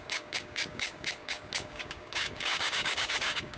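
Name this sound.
nail buffer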